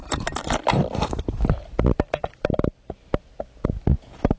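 Camera handling noise: a run of irregular knocks and bumps with rubbing against a GoPro close to its microphone.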